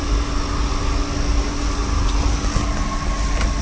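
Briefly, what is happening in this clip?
Ashok Leyland Dost CNG engine idling steadily, freshly serviced, with an even low rumble.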